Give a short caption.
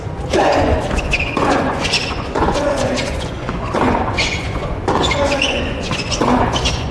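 Tennis rally sounds on a hard court: rackets striking the ball, the ball bouncing, and the players' shoes and efforts, with a quick run of sharp hits.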